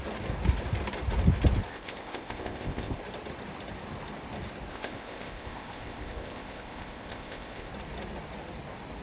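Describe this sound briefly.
Heavy rain falling steadily, an even hiss.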